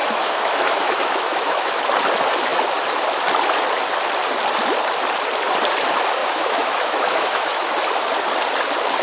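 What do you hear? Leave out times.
Flowing stream: a steady rush of running water that starts and stops abruptly.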